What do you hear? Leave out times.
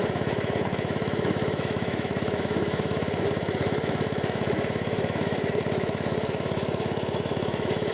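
Self-propelled cylinder lawnmower's small petrol engine running steadily as the mower is worked across the grass, on a new carburettor with its mixture screw leaned to about three and a half turns out.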